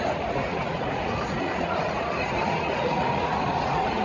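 Large crowd of people talking at once, a steady babble of many voices with no single clear speaker.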